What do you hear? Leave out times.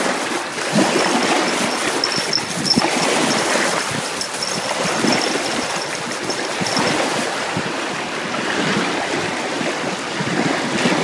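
Jack Russell terrier digging and nosing in beach pebbles: stones crunching and clattering under its paws and snout.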